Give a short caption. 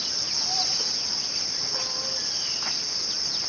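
Steady high-pitched drone of insects.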